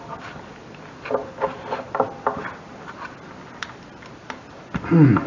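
Metal tool scraping and picking old gasket residue out of the gasket channel of an outdoor wood furnace door, in irregular clicks and short scrapes. A louder scrape that falls in pitch comes about five seconds in.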